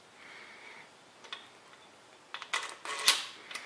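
Light metal clicks and taps as a rocker arm is set onto its stud and the adjustable pushrod-length checking tool on a small-block Chevy cylinder head. One faint click comes first, then a quick cluster of sharper clicks about two and a half seconds in.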